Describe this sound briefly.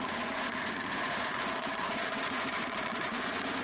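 Mini bike's small engine running loud and close, picked up by a camera on the bike.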